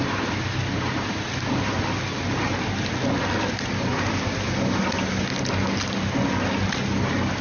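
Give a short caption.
Horizontal flow-wrap packaging machine running as it wraps biscuits in clear film.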